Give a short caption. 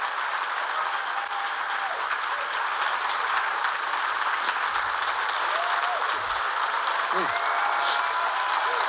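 A large audience applauding steadily.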